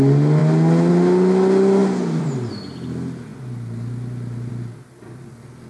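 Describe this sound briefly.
Toyota Land Cruiser 80 Series engine pulling under load up a steep, rutted clay climb.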